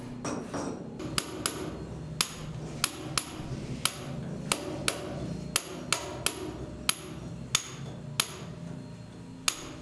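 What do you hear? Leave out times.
Hammer striking a steel chisel into a masonry wall.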